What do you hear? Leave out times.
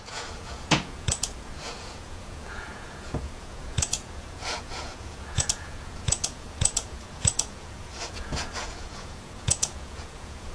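Scattered clicks from a computer mouse and keyboard, one or a few at a time with pauses between.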